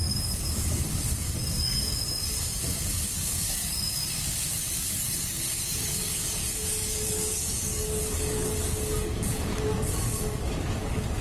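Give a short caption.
A freight train rolling past close by: a steady rumble of steel wheels on the rails, with the wheels squealing in long high-pitched tones at several points.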